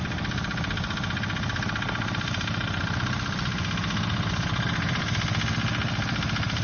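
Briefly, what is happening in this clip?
Small engine of a two-wheel walking tractor chugging steadily, growing louder as it approaches.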